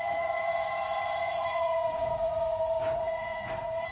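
Steam locomotive whistle giving one long blast of several tones sounding together, dipping slightly in pitch partway through and cutting off near the end. A couple of steam exhaust chuffs come in just before it stops.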